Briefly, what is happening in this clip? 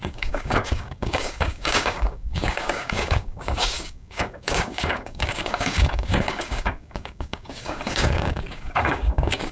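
Pages of a large hardback book turned quickly by hand, one after another: a continuous, uneven run of paper flips and rustles as each thin page is lifted and swung over.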